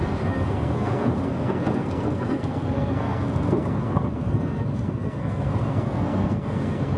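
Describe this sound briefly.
Komatsu PC800LC hydraulic excavator's diesel engine running steadily under working load as it swings and digs, with heavy diesel hum and hydraulic sound alongside the articulated dump truck it is loading.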